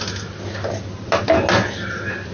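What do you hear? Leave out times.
A hand working ghee into crumbly flour in a glass bowl, squeezing the mix to see if it holds together, with several sharp knocks of the hand against the glass.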